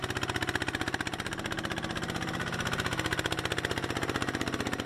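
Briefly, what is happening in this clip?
Single-cylinder diesel engine of a two-wheel walking tractor running under load as it pulls a trailer of rice sacks through deep mud, its speed rising and falling as it labours. The sound changes abruptly a few times as the shots change.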